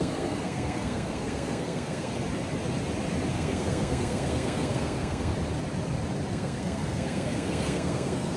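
Ocean surf breaking and washing over a rocky shore: a steady rushing noise with no distinct breaks.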